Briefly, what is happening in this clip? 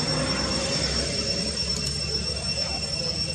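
Steady ambient noise: a continuous high-pitched whine over a low rumble, with a few faint clicks.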